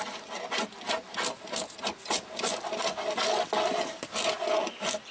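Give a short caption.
A drawknife scraping along a round log in quick repeated strokes, shaving the wood.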